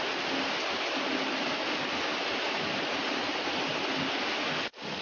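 Heavy rain pouring down, a steady even hiss of the downpour on the street and puddles. It cuts out for an instant near the end.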